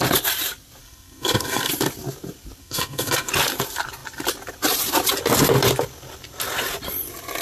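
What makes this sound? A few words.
plastic bag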